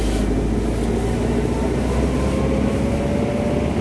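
A car's engine and road noise heard from inside the cabin while driving slowly: a steady low rumble with a faint engine tone that rises slightly in the second half.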